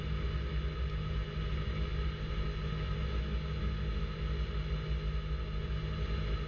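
Vespa GTS 300 ie scooter's single-cylinder four-stroke engine running at a steady cruising speed on the move, with wind rumble on the microphone.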